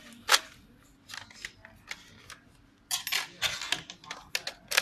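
Sharp plastic clicks and snaps from a VR headset's shell as it is flexed and pried apart by hand: one loud snap about half a second in, a quick run of clicks around three to four seconds, and two more near the end.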